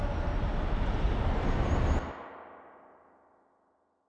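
The closing of a slowed-down, heavily reverbed pop ballad: the last sung note and chord blur into a reverb wash with deep bass, which drops off sharply about two seconds in and fades away to silence.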